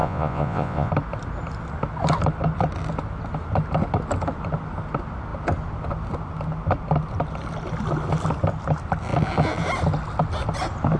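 Kayak being paddled: a double-bladed paddle dipping and splashing in the water, with many sharp, irregular knocks and clicks of the paddle and gear against the hull, and a brief splashy patch about two-thirds of the way through.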